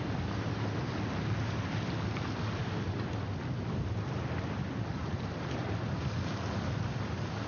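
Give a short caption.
Motor yacht running at speed through choppy water: a steady low engine drone under the rushing of its wake, spray and surf, with wind on the microphone.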